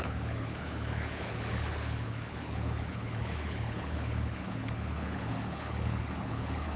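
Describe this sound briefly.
Motor boat's engine running steadily under way, a low drone, with water washing along the hull.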